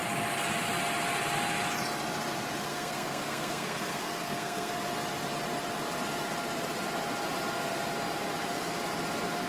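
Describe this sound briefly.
Heavy diesel engine running steadily, with a held whine over the engine noise.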